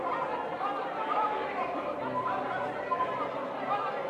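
Many voices speaking at once without a break, a congregation praying aloud together, each person on their own words.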